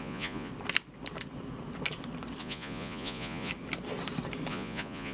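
Close-miked chewing of a mozzarella toast: a run of sharp, wet mouth clicks and crackles, with one louder snap about half a second in.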